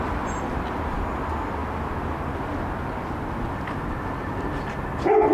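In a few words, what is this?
street traffic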